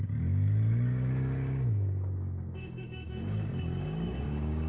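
Small car's engine revving up as it drives along the driveway, easing off about two seconds in, then picking up speed again.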